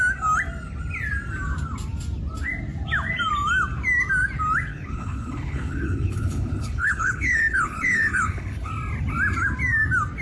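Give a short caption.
Caged laughingthrush singing.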